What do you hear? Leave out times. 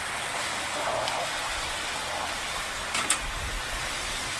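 A vehicle engine running steadily: a low rumble under an even hiss.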